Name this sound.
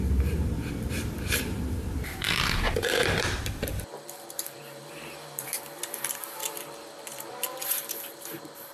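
tin snips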